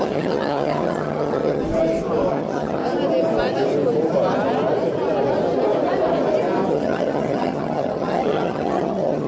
Museum Ludwig, Cologne, Opening Exhibition Gerhard Richter Abstract Paintings
Atmo at the opening of the exhibition "Abstract paintings" of the German painter Gerhard Richter at the Museum Ludwig, Colgone.